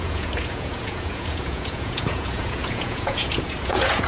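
Cats lapping and chewing wet fish cat food in broth: soft, scattered wet clicks and smacks. About four seconds in, a flurry of louder clicks ends in one sharp knock as a paper plate is pushed across the platter.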